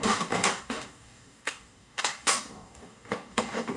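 A string of irregular light clicks and taps: small hard plastic craft items such as clear stamps, acrylic blocks and stamp packaging being handled and set down on a craft desk.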